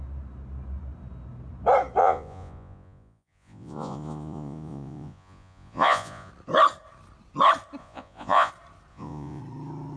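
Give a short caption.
A dog barking and growling warily at a garden statue.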